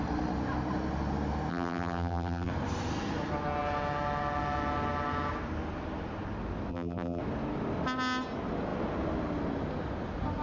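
Heavy truck diesel engines running as a Scania 560S V8 tractor unit pulls past. A truck air horn sounds one long blast about four seconds in and a short sharp blast about eight seconds in.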